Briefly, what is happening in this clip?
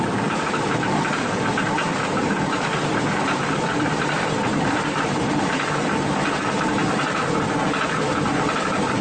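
Old water mill running, its millstones turning with a loud, steady, fast rattling clatter.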